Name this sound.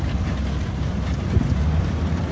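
combine harvester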